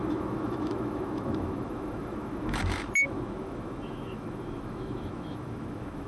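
Steady road, tyre and engine noise inside the cabin of a Hyundai Venue N Line at highway speed. A sharp click about two and a half seconds in, just after a short rush of noise, is the loudest moment, and a few faint high beeps follow.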